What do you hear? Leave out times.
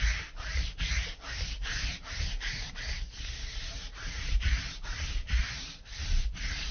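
A few soft taps and shuffles of card stacks being squared.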